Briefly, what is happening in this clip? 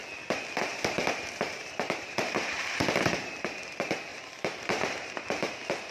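A dense fireworks barrage of Kerala temple-festival fireworks (vedikettu).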